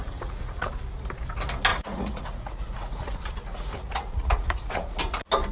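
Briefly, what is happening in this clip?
Footsteps and a bicycle being wheeled along a narrow paved path: irregular scuffs, clicks and light rattles.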